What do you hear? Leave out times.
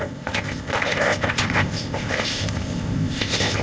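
Light plastic clicks and rustles from hands pressing and handling a toy RC tank's plastic road wheels and suspension bogies.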